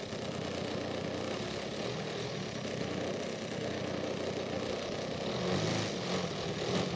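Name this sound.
model airplane engine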